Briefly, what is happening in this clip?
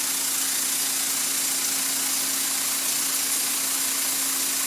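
Centrifugal finishing machine running.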